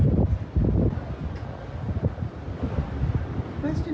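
Wind buffeting the microphone on an open ship's deck: heavy, irregular low rumbling gusts for the first second or so, then a steadier, lower rush.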